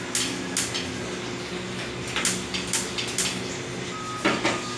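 Gas stove igniter clicking as a burner is lit: short runs of sharp clicks about two to three a second, with pauses between the runs.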